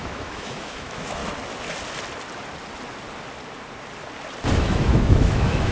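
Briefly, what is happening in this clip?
Sea surf washing against rocks as a steady hiss.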